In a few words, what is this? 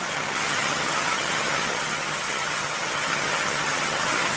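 rain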